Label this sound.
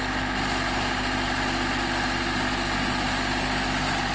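tractor engine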